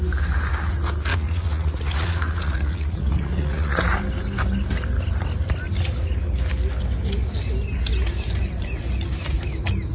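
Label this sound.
insects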